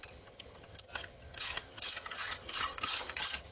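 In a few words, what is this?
ratchet wrench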